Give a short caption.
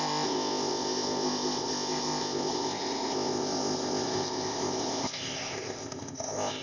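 Echo two-stroke string trimmer revving at full throttle, loud and steady.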